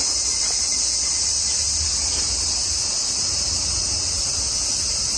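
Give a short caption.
A steady, high-pitched chorus of insects chirring without a break, with faint low rumble from handling or wind underneath.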